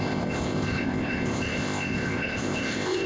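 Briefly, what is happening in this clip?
Intermodal freight train's container well cars rolling past at close range.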